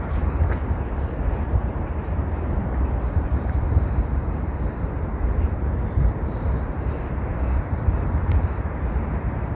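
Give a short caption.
Footsteps of someone walking outdoors, over a steady low rumble of wind on the microphone.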